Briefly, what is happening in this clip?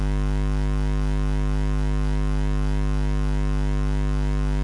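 A steady, loud low hum with a stack of overtones. It holds one unchanging pitch throughout, with no breaks.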